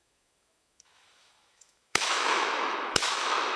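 Two shotgun shots about a second apart, fired at a flying woodcock. They are followed by a long echo that dies away slowly over several seconds.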